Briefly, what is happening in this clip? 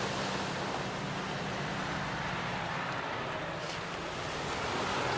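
A four-wheel-drive ute's engine running at low revs with scattered clicks of tyres over rock.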